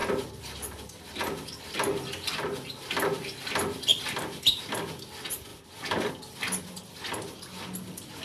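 Homemade CPVC hand-operated test pump being worked steadily, its plunger rod sliding in and out in regular strokes, a little under two a second, with a brief high squeak now and then. It is pumping water into new plumbing to fill it for a hydrostatic pressure test.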